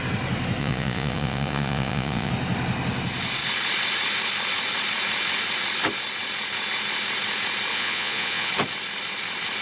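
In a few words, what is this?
car door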